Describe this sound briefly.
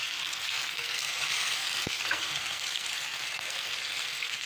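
Chicken and potato cutlets shallow-frying in hot oil on a flat tawa griddle: a steady sizzle.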